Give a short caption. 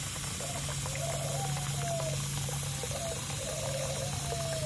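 Water from a garden hose spray nozzle pouring steadily into a plastic tub that is already full of water, splashing and bubbling at the surface.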